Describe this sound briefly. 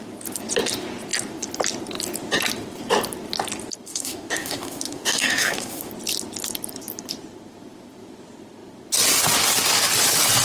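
A metal spoon stirs peanut butter into a thick chili-onion sauce in a ceramic bowl, making irregular wet, sticky squelches and clicks as it scrapes the bowl.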